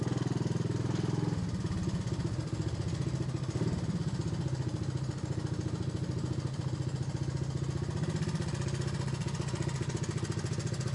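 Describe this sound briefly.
Honda ATC185S three-wheeler's single-cylinder four-stroke engine running while being ridden, its note rising and falling as it is revved.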